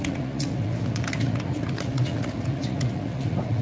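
Irregular light clicks and rustles of a paper store receipt being handled and looked through, over a steady low hum.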